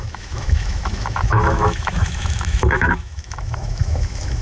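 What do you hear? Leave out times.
Muffled underwater rumble of water moving past the speargun camera's housing, with knocks and scrapes as a speared amberjack is handled on the spear shaft.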